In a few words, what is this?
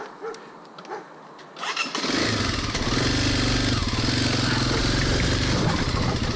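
motorcycle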